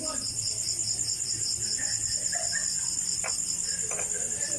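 Crickets chirping in a high, steady, evenly pulsing trill. Two light clicks sound about three and a half and four seconds in, as the transmission's gear parts are handled.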